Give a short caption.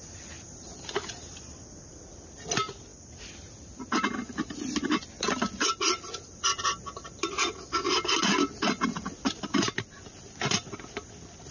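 Aluminium camping cookware handled and unpacked from a mesh stuff sack.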